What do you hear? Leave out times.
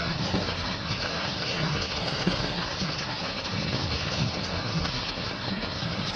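Heavy rain falling on a car's roof and windshield, heard from inside the cabin, over the steady hum of the car's idling engine.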